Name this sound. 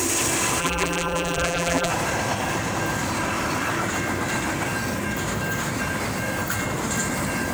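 freight train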